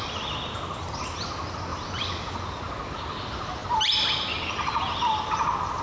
Field recording from the March-April 2009 field trip to the jungles of Corbett National Park, North India. Early morning ambience near camp
Uttarakhand, India, 31 March 2009